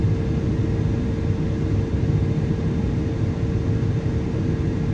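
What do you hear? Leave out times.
Cabin noise of a Boeing 777-200ER on descent, heard at a window seat beside its GE90 engine. It is a loud, steady airflow and engine rush with a constant hum standing out in it.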